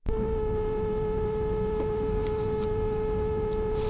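A steady electrical hum at a constant mid-high pitch with overtones, over a bed of low noise. It starts abruptly just after the beginning and is a little louder for the first half second. A few faint clicks come near the middle, along with paper being handled.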